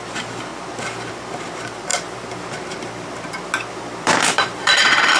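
Metal lid of a lacquer can being pried off: a few sharp metallic clicks as it is worked loose, then a loud clatter and scrape of metal on metal near the end as the lid comes free and is set down.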